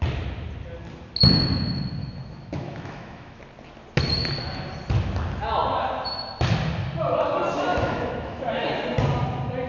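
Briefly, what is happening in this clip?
Indoor volleyball being played in a large, echoing gym: sharp smacks of hands on the ball and the ball hitting the hardwood floor, with short high shoe squeaks.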